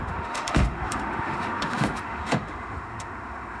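BMW X6 car door being handled and shut: one loud thud a little under a second in, with a few lighter clicks and knocks around it, over steady background noise.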